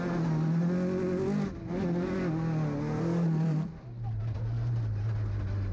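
Two-wheel-drive rally car's engine heard from inside the cockpit, running hard at high revs with a short lift about one and a half seconds in, then dropping to a lower, steady note about four seconds in as the driver comes off the throttle. Gravel and road noise runs underneath.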